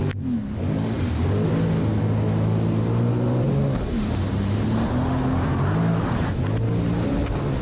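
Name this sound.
jet ski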